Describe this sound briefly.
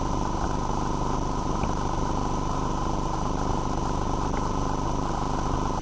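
Steady motor drone with a constant whine from a sewer CCTV inspection rig running during the pipe survey.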